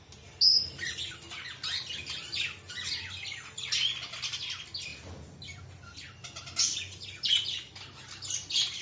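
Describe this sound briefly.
A colony of budgerigars chattering.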